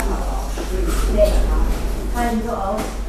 Sprockhövel, Deutschland - SlammingSupermarketTrolleys
Noises from the front room of a supermarket. Typical Slashing Sound. Recorded with Tascam DP-05
Wuppertal, Germany, January 2017